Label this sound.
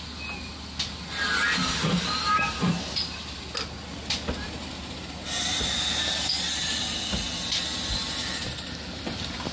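steam locomotive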